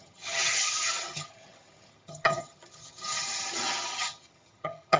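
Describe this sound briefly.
Cast-aluminium intake manifold of a 1990 Saab 900S being pushed back and forth by hand on a sheet of sandpaper, a rasping scrape with each stroke and short pauses between strokes. The sanding is flattening the manifold's warped gasket face, the cause of a vacuum leak.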